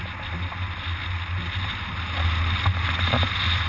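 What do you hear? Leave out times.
Steady rush of airflow over a camera mounted on a hang glider in flight: a strong low rumble of wind buffeting the microphone under a broad hiss, swelling and easing slightly.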